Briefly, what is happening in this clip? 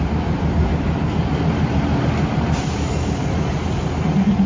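Diesel passenger train idling at the platform: a steady low engine rumble.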